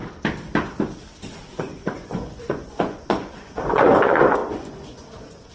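Footsteps of a person walking across a construction site, about two to three steps a second, with a louder, longer burst of noise about four seconds in.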